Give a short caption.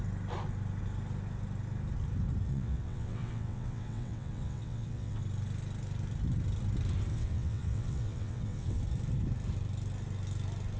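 Wind gusting against the microphone in a snowstorm, an uneven rumble over a steady low hum, with a few faint scrapes of a snow shovel.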